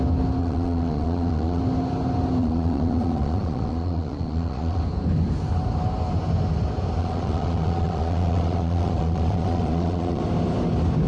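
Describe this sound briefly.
Diesel engines of heavily loaded tipper trucks labouring up a steep hairpin grade.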